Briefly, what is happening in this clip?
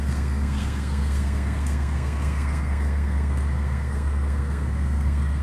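Fire engine running steadily with a deep, even drone while its pump feeds the hose lines.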